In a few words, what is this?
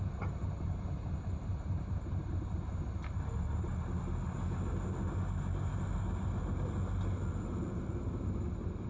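diesel locomotive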